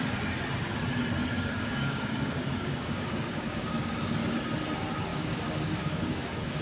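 Steady low background rumble, with a few faint, short high peeps about four to five seconds in.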